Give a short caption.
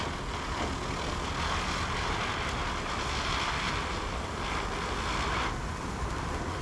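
Deluxe Chakkar ground spinner firework burning on the ground with a steady rushing hiss that swells and eases several times.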